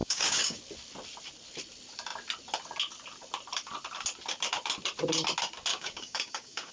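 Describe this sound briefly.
Irregular light clicks and scrapes of a spoon scooping yogurt out of a plastic yogurt pot into a mixing bowl, tapping against the pot and the bowl rim.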